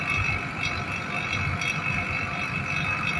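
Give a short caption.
Refrigeration vacuum pump running steadily with a constant whine, evacuating air and moisture from the refrigerator's sealed system through a manifold gauge set opened fully.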